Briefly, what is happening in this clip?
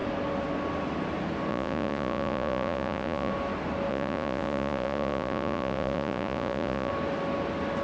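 Steady hum of a large train-station hall: an even background rush with a constant whining tone and a fainter one above it, and no distinct events.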